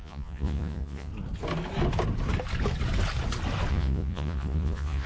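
Wind rumbling on the microphone, with scattered light knocks.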